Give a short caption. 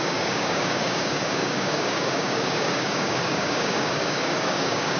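Skookumchuck tidal rapids: fast tidal current pouring over a large standing wave and breaking into whitewater, a steady rushing of water that does not let up. The flow is at a very large tidal exchange.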